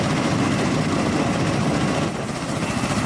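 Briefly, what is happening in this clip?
MV-22B Osprey tiltrotor running on the ground with its proprotors turning, its twin turboshaft engines and rotors making a steady, even rush of rotor and turbine noise.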